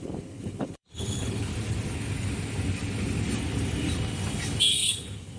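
Taxi running on city streets, heard from inside the cab: a steady low engine and road rumble that cuts out for a moment about a second in. A short car-horn toot sounds about four and a half seconds in.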